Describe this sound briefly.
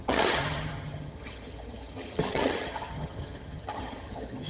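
A bite rag snapped and slapped hard against the floor while a young dog is worked on it: about five sharp cracks.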